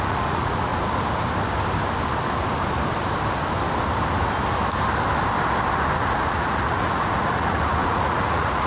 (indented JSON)
{
  "title": "Grange, Co. Limerick, Ireland - Large stone circle",
  "date": "2013-07-18 12:00:00",
  "description": "The Grange stone circle (Lios na Grainsi) is the largest stone circle in Ireland. While regarded by many as a sacred place, it can be quite noisy on a normal day of the week.",
  "latitude": "52.51",
  "longitude": "-8.54",
  "altitude": "81",
  "timezone": "Europe/Dublin"
}